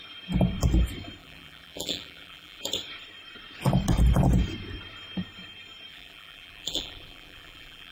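Computer mouse clicking: about five sharp single clicks, spaced roughly a second or more apart. Two short, low, muffled noises come about half a second in and again around three and a half to four and a half seconds in.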